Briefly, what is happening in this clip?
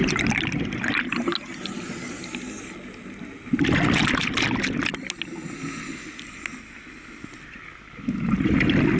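Scuba diver's breathing through a regulator underwater.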